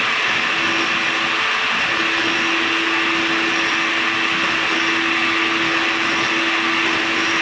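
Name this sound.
milling machine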